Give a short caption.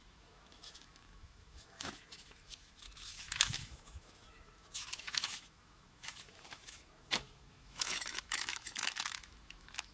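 Paper rustling as a leaflet and an instruction manual are handled and their pages turned, in short scattered rustles and flicks.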